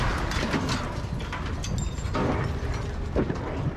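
A large explosion goes off, followed by a long crackling clatter as debris and dust come down.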